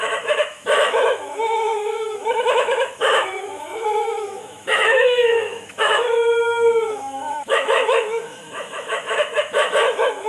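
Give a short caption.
A dog whining and howling.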